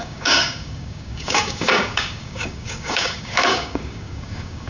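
Light metallic clicks and rubs, about half a dozen short sounds spread over a few seconds, from the bare piston and connecting rod of a Suzuki RM125 two-stroke engine being moved by hand with the cylinder off.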